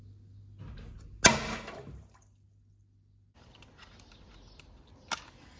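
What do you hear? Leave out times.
Knocks and clatters of cooking gear being handled.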